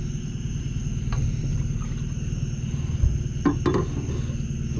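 Boat motor idling with a low, steady hum, under the constant high shrill of night insects. A brief grunt-like voice sound comes about two-thirds of the way through.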